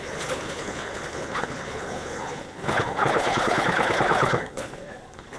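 Airsoft gun firing a fully automatic burst of rapid, evenly spaced shots, about a second and a half long, starting about halfway through. A few single cracks come before and after it.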